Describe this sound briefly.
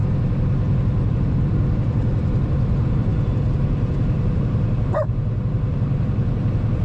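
Steady low drone of a truck's engine and tyres at highway speed, heard from inside the cab.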